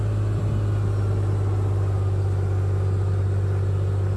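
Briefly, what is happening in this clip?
Heavy earthmoving machine's diesel engine running steadily, its pitch drifting slowly up and down.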